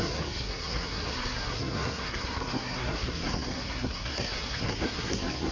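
Wind buffeting the microphone and tyres rolling over a loose dirt trail as a downhill mountain bike descends at speed, with small knocks and rattles from the bike over bumps.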